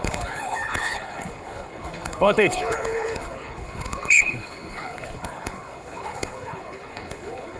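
A single short, sharp blast on a referee's whistle about halfway through, stopping play. Shouting voices from players and spectators sound around it, with one loud shout just before.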